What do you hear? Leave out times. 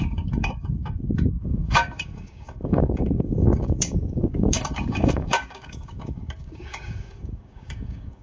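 Needle-nose vise grips clicking and clinking against the steel parking-brake shoe hardware of a rear disc brake, a few sharp metal ticks at a time.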